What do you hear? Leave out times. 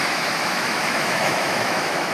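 Ocean surf breaking over shoreline rocks and washing onto sand.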